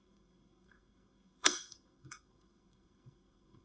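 Stainless steel ice cream scoop working in a tub of vanilla ice cream: a sharp metallic click that trails into a brief scrape about one and a half seconds in, then a fainter click half a second later.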